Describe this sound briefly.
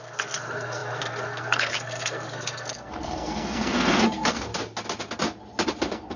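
Twin-shaft shredder's cutter discs chewing through a printer's plastic housing: a continual run of sharp cracking, crunching and clinking as the plastic breaks apart.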